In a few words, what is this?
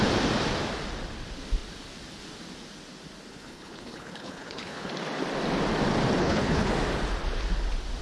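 ocean waves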